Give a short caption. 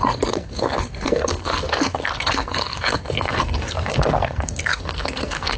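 Close-miked chewing of spicy Indonesian meatballs (bakso mercon) and noodles in sauce: a steady run of irregular wet mouth clicks and smacks.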